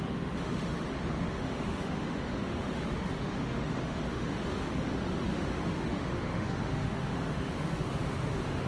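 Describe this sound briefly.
Steady street traffic noise from cars passing on a multi-lane city road.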